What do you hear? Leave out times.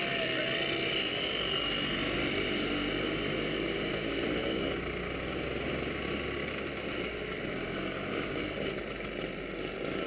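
Scooter engines running as a group of scooters rides along, the pitch rising and falling with the throttle.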